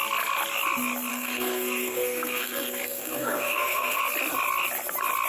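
Frogs croaking: fast, pulsing calls repeated several times a second, thinning out for a moment about two and a half seconds in.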